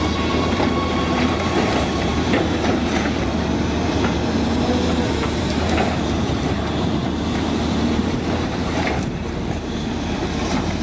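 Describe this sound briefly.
Cat 325DL excavator's diesel engine running steadily under load while its demolition grapple grabs, scrapes and drops broken concrete and steel rebar, with irregular clattering and metallic knocks from the debris.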